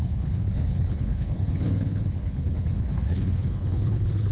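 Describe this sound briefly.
Kawasaki KVF 750 Brute Force ATV's V-twin engine running steadily at low revs while the quad moves slowly, with a few gentle rises in pitch as the throttle opens.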